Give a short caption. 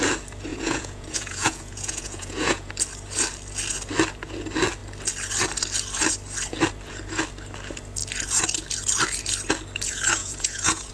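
Freezer frost crunching in a dense, uneven run of crisp crackles.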